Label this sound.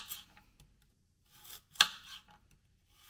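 vegetable peeler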